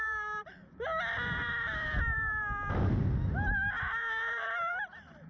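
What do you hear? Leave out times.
Two women screaming on a Slingshot reverse-bungee ride.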